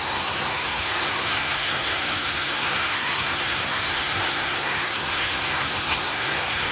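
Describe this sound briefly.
Kitchen mixer tap running steadily into a stainless steel sink, the water splashing over hands, a cloth and brush heads rinsed under it.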